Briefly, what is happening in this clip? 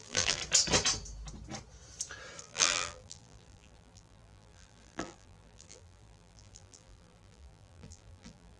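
Scattered light clicks, taps and short scrapes from small hand tools and wood pieces being handled while fitting a guitar rosette.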